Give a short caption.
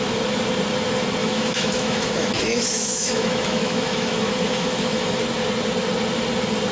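Steady mechanical hum with a constant tone, like a kitchen appliance or fan running.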